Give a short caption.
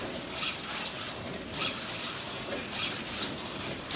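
Stainless steel wire mesh weaving loom running, with repeated sharp clacks of its weaving stroke over a steady mechanical clatter.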